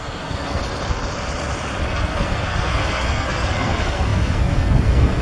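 Wind gusting across the microphone with a low rumble, over a steady wash of surf; the noise swells and is loudest near the end.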